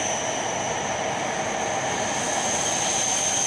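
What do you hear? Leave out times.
Tohoku Shinkansen bullet train pulling into the platform and slowing to a stop.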